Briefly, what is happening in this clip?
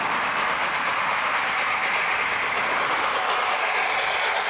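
LNER Peppercorn A2 three-cylinder Pacific steam locomotive 60532 'Blue Peter' approaching under steam with a train of coaches: a steady dense chuffing and rumble of exhaust and wheels on the rails.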